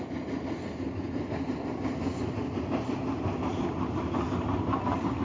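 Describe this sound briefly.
A train running on track, its wheels clicking over the rail joints.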